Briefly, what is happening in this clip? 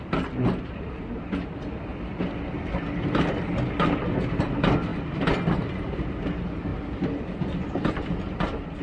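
OO gauge model train of tank wagons rolling along the track, its wheels clicking irregularly over the rail joints above a steady mechanical hum.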